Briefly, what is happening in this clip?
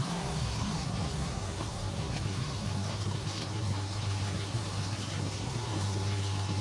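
Water pouring and trickling from the metal buckets of a 1960s kinetic bucket fountain into its basin, over a low steady hum.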